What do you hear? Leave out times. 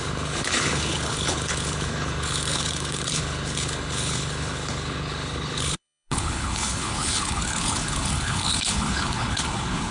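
Several sharp bangs of a mountain bike landing on concrete after hops.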